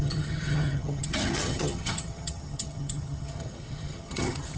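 Plastic Connect Four checkers clicking and clacking as they are handled on a tabletop: a scattering of light, sharp clicks.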